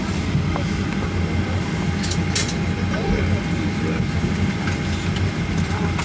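Steady low hum inside an airliner's cabin, with a couple of sharp clicks about two seconds in.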